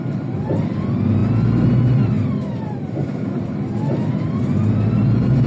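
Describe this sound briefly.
MAZ-103 city bus heard from inside the cabin while driving, its diesel engine rumbling under a drivetrain whine that rises and falls with road speed.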